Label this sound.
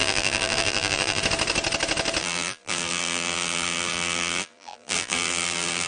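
impact wrench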